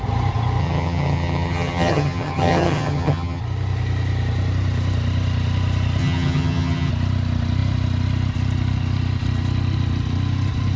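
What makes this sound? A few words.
motorcycle engine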